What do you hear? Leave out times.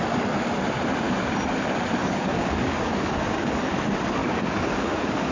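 Small stream pouring over a low stone weir and splashing down over rocks: a steady, even sound of running water.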